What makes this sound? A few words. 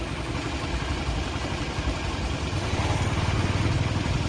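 vehicle engine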